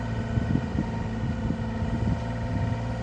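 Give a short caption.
Cat 303CR mini excavator's diesel engine running steadily while the boom, arm and bucket are worked. A few sharp knocks come through.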